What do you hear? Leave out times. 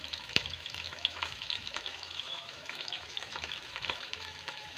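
Whole masala-coated stuffed chicken shallow-frying in hot coconut oil in a pan: a steady sizzle dense with small crackles and pops.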